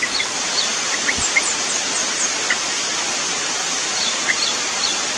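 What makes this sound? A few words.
bulbul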